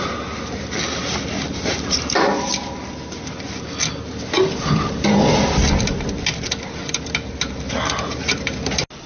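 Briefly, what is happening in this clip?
Scattered small metallic clicks and taps of hand work on brake plumbing, as a brake line's tube nut is fitted into the brass reducer fitting on the master cylinder.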